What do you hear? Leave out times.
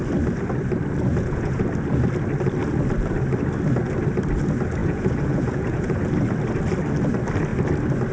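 Pedal boat under way: steady rushing of wind on the microphone and water along the hull, with a few low thumps.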